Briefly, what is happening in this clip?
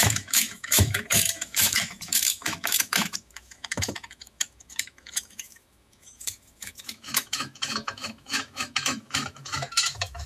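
Old electric motor of a Soviet NS-SH bench drill press being handled and worked on.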